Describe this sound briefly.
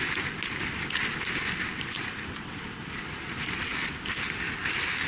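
Floral tape being stretched and wound by hand around a wire tree trunk.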